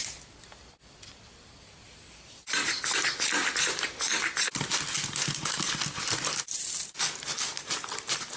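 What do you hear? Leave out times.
A raw whole chicken being rubbed hard and fast with a green onion stalk by hand, giving a rapid wet rubbing and scraping noise.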